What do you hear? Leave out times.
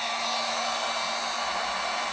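Wagner electric heat gun blowing steadily, a rush of hot air over a steady motor whine, heating a dented aluminium panel so the work-hardened metal releases for the pull.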